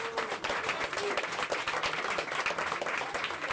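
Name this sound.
applause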